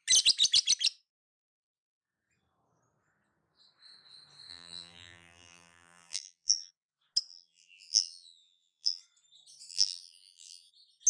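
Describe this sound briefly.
A lovebird gives a brief loud burst and a few short calls.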